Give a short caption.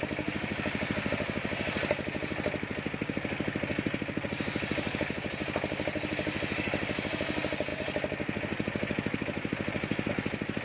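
Engine-driven circular saw bench running steadily while its blade rips waru (sea hibiscus) wood into boards.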